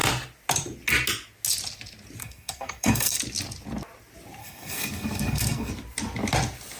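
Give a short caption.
Clothes and plastic clothes hangers being handled in a wardrobe.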